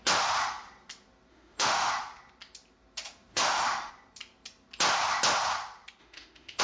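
Glock 19X 9mm pistol fired six times, about one shot every second and a half with a quicker pair near the end. Each shot echoes off the walls of an indoor range, and lighter clicks fall between the shots.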